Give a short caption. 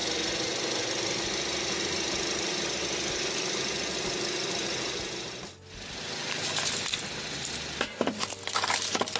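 A car engine runs steadily at idle for most of the time.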